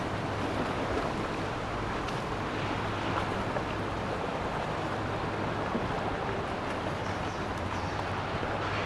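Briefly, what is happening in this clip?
Boat engines running under way: a steady low drone under an even rush of water and wind.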